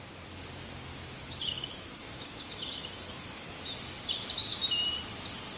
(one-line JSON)
{"title": "Chaumont-Gistoux, Belgique - In the woods", "date": "2017-05-27 10:55:00", "description": "European robin singing, and a Common Wood Pigeon rummages into the dead leaves.", "latitude": "50.67", "longitude": "4.70", "altitude": "131", "timezone": "Europe/Brussels"}